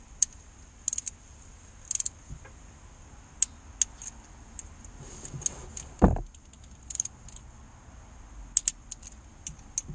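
Socket wrench ratchet clicking in short, irregular runs as the bolts of the crankshaft oil seal housing are run in, with one dull knock about six seconds in.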